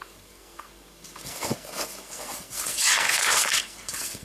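Pages of a large paperback book being leafed through by hand: paper rustling and sliding that starts about a second in and is loudest around two and a half to three and a half seconds in.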